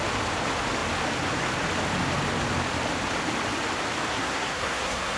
Shimen Rd., Tucheng Dist., New Taipei City - Stream
Stream, Traffic Sound, Water sound
Zoom H4n XY+Rode NT4